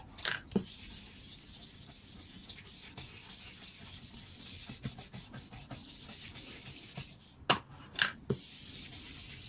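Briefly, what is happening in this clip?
Ink blending brush scrubbing Distress ink onto the edges of paper, a steady dry rubbing, with a few sharp knocks now and then.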